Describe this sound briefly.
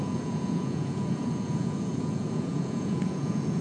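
Propeller airliner's engines and propellers droning steadily, heard from inside the cabin during the descent to land, with a steady tone riding above the low drone.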